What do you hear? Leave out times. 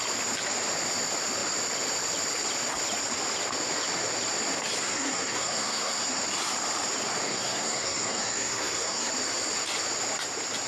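Rushing river water.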